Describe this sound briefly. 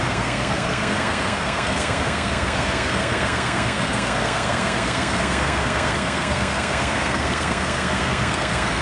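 Steady background rumble and hiss of a large interior's ambience, with a faint held hum and no distinct sounds standing out.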